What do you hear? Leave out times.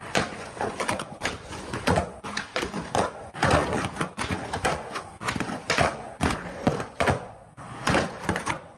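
Skateboard on concrete: Independent Stage 4 trucks grinding along a painted concrete curb edge, wheels rolling on rough concrete, and many sharp clacks and slaps of the board hitting the curb and the ground.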